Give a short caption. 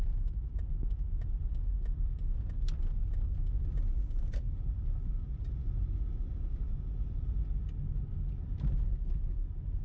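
Car driving, heard from inside the cabin: a steady low road-and-engine rumble.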